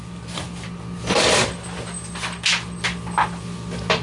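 Handling noise from a workbench: a loud rustling knock about one and a half seconds in, then a few light, sharp clicks as a cable and tools are picked up.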